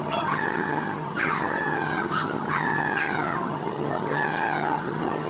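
A flock of Caribbean flamingos calling: about five short calls, each falling in pitch, some overlapping, from several birds at once.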